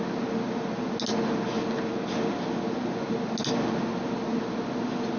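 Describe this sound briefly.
Sharp clicks of a computer mouse button.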